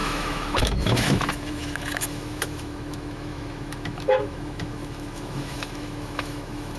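A cluster of sharp clicks and knocks about half a second in, then a brief car-horn toot from the 2007 Porsche 911 Carrera's steering-wheel horn about three and a half seconds in, over a steady low hum.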